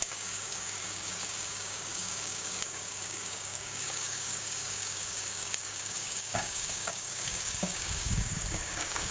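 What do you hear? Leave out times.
Kitchen scissors snip through a blue swimmer crab's shell a few times.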